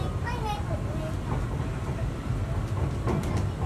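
Bombardier Innovia Monorail 300 train running along its elevated guideway, heard from inside the front of the car: a steady low rumble, with a few light clicks about three seconds in. A voice is heard briefly over it near the start.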